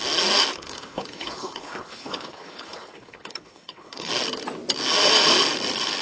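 Genoa sheet being hauled in around a yacht's cockpit sheet winch, the winch drum spinning with its pawls ratcheting. It comes in two spells: a short one near the start, then a longer, louder run from about four seconds in to near the end.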